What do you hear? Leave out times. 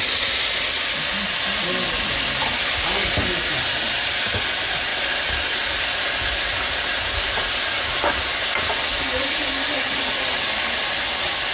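Meat and vegetables sizzling in a frying pan while being stirred with a spatula. A steady sizzle runs under a few sharp clicks of the spatula against the pan.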